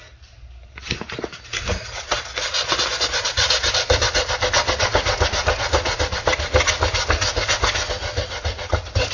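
400-grit sandpaper rubbed in rapid back-and-forth strokes over the plastic body of a 1/14-scale RC Lamborghini Huracan, sanding out crash scratches before a repaint. The strokes start about a second in and grow louder and steadier from about two and a half seconds in.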